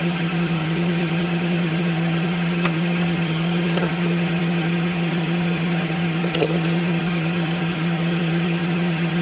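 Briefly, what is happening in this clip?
Steady droning hum of a running machine, unchanging throughout, with a few faint clicks from handling the LED neon strip and its plastic connectors.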